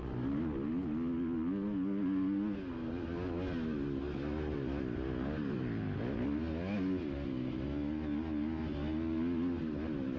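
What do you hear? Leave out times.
Several motocross motorcycles racing together, their engines revving up and dropping back over and over as they shift through gears and brake into turns.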